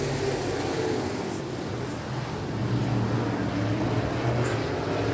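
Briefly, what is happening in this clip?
Super Stock dirt-track race cars running laps as a field, their engines' pitch wavering up and down as they work the turns and straights.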